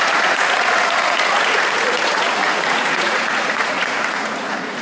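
Audience applauding, a dense steady clapping that slowly fades away near the end.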